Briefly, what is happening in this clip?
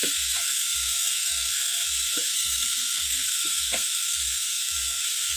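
Sliced beetroot and carrot sizzling steadily as they fry in hot oil in a kadai, with chili powder just added.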